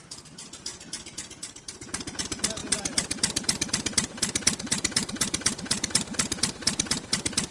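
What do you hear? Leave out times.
Aircraft piston engine running steadily, a fast even stream of firing pulses.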